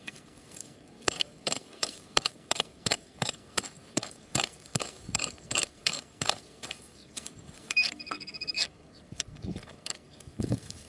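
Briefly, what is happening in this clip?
Dry grass and stalks crackling with quick runs of sharp clicks as they are trodden and swept through.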